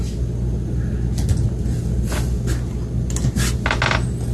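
Scattered light clicks of typing, a handful spread out and then a quick run of them about four seconds in, over a steady low hum.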